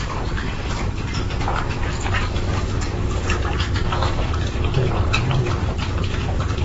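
A pug eating the flesh of a half watermelon: a run of irregular wet licking and chewing sounds, many small smacks and clicks.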